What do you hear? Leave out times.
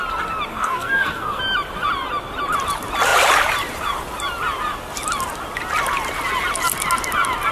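A flock of birds honking and calling over one another without a break.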